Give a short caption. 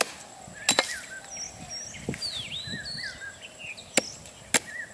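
A 600 g hatchet chopping into a standing wooden stump.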